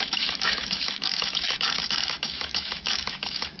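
Gloved fingers scratching and brushing away dry, crumbly soil and leaf litter to uncover a stone blade, a run of irregular crackling scrapes.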